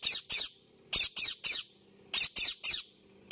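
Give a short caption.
Indian ringneck parakeet giving high-pitched squawking calls in quick runs of a few notes each, over and over.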